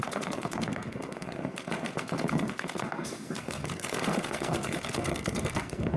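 Paintball markers firing in rapid, near-continuous volleys of sharp compressed-air shots during a speedball match.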